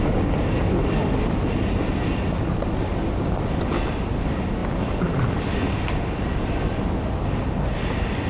Berlin: Vermessungspunkt Friedel- / Pflügerstraße - Klangvermessung Kreuzkölln ::: 03.06.2011 ::: 02:07
Berlin, Germany, 3 June 2011